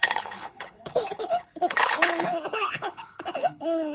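A baby laughing hard, in several short bursts one after another.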